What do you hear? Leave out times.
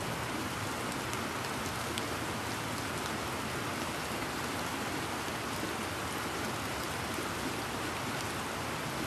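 A steady, even hiss like rain falling, with no clear strokes or rhythm.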